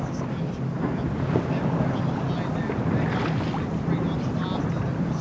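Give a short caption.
Steady rumbling rush of wind buffeting the microphone and water, with a low drone underneath, heard from a boat at water level.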